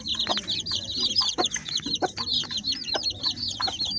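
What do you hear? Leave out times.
A brood of chicks peeping rapidly and without a break, high and shrill, while the black mother hen gives low, soft clucks among them.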